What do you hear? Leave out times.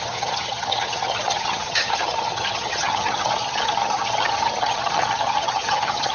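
Water pouring and splashing steadily in a metal fountain sculpture made of plumbing parts, falling from a faucet spout into a metal cup, with a low steady hum underneath.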